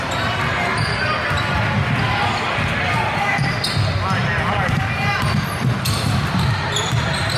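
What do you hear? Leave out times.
Basketball being dribbled on a hardwood gym floor, with repeated bounces, as players run the court. Sneakers squeak on the floor a few times, and players and spectators call out.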